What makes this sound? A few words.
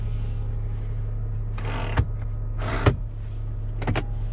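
car door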